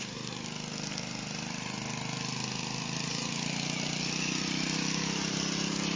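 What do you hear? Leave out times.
Small engine-driven water pump running steadily, drawing rainwater out of a flooded foundation pit; its drone grows gradually louder.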